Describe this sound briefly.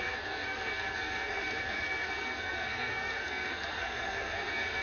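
Graco 390 PC airless paint sprayer's electric motor and piston pump running steadily with a constant whine, priming at a low pressure setting: drawing primer up the siphon tube and returning it through the prime tube into the bucket.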